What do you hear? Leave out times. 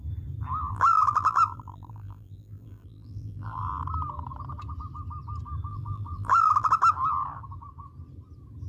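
Zebra dove (perkutut) cooing in a cage.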